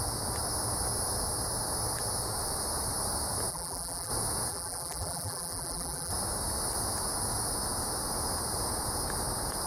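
A steady, high-pitched chorus of insects chirring, with a low, even rush beneath it from the wood fire burning hard in a metal-bucket stove. A few faint pops come now and then.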